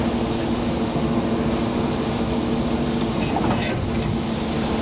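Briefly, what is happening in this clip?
Plastic injection moulding machine running.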